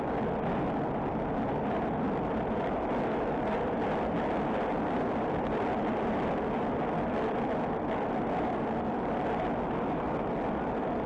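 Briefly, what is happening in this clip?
Moscow Metro 81-765 "Moskva" train running steadily through a tunnel, heard from inside the car: a loud, even rumble of wheels and motors with no breaks.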